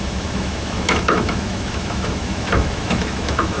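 A handful of faint, light clicks and taps from handling around a microwave's plastic door-switch connector, scattered over quiet room tone.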